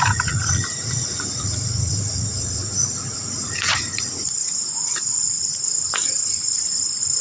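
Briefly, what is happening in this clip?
Steady high-pitched chorus of crickets chirping at night, with a few scattered clicks.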